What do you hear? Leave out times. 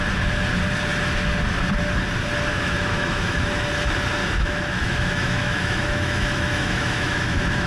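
Outboard motor of a center-console boat running at speed: a steady low drone with a steady whine over it, mixed with the rush of wind and water past the hull.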